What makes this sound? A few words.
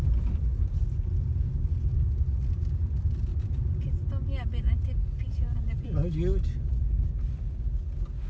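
car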